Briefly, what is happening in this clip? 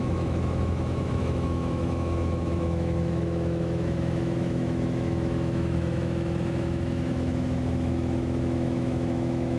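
Cabin noise of a Piper Turbo Arrow climbing out after takeoff: the turbocharged piston engine and propeller run at a steady drone with several steady tones under rushing air.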